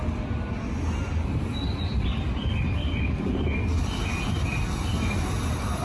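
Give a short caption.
JR East E233-series Chūō Line electric train standing at the platform, its equipment giving a steady low hum over the station's noise.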